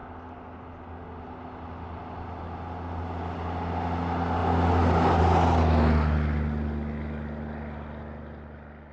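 A road vehicle passing close by on the road. Its engine and tyre noise swells to a peak about five and a half seconds in, drops slightly in pitch as it passes, then fades away.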